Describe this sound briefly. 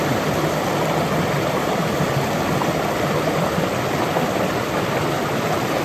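Shallow rocky stream running over small cascades: a steady, even wash of water.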